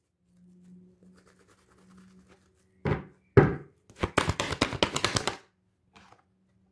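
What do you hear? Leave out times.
A deck of oracle cards being shuffled by hand. There are a few single card taps and knocks early on.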